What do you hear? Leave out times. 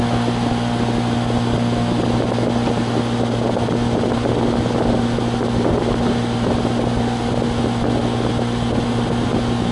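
Small motorboat's engine running steadily under way, a constant low drone.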